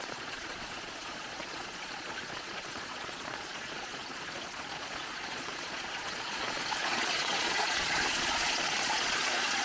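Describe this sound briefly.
Rainwater runoff trickling over stones and into puddles in a creek bed, a soft steady flow.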